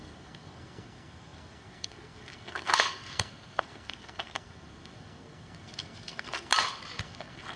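Fastpitch softball bat striking pitched balls twice, about four seconds apart, each a sharp crack with a short ring. Fainter clicks fall between the hits.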